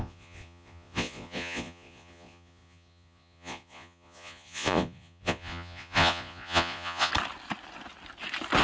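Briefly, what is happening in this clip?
Cleaver chopping and trimming cabbage heads.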